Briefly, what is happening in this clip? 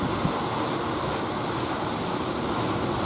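Steady rush of surf and churning waves, with wind buffeting the microphone.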